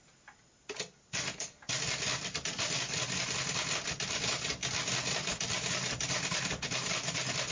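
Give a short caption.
Typing on an 1892 Chicago No. 1 typewriter, its keys driving the type sleeve against the paper: a few single strikes.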